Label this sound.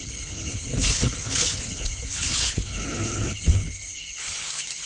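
handling noise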